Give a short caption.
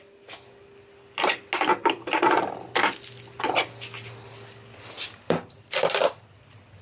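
Scattered clicks, knocks and clatter of hard tools and parts being handled on a workbench, in irregular clusters with short pauses between.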